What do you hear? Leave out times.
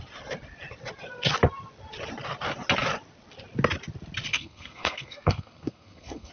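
Sawdust being pressed and packed by hand into a metal tin around a pipe: scattered knocks and taps on the can and pipe, with brushing, scraping rustles of sawdust.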